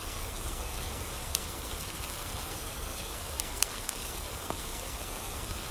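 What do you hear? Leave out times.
Steady rain falling, an even hiss of many drops.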